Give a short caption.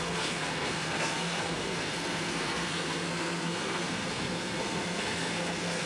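BCNA covered freight wagons of a long freight train rolling past close by: a steady noise of steel wheels running on the rails.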